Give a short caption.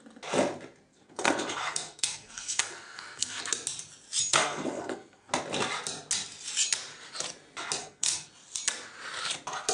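Fingerboard being ridden on a wooden ramp setup: wheels rolling over the wood, broken by frequent sharp clacks of the deck popping, landing and hitting the ramps.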